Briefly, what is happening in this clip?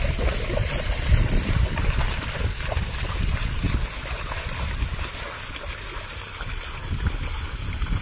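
Muddy water sloshing and splashing as a pair of bulls drag a wooden plough through a flooded paddy field, over an uneven low rumble. It is loudest early on and eases off somewhat as the team moves away.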